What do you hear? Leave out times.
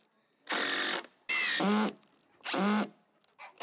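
Cordless drill driving screws into wooden roof framing.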